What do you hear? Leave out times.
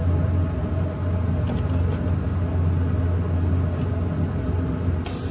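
Stir-frying in a frying pan on a gas hob: a steady low hum, with scattered light clicks of long cooking chopsticks against the pan.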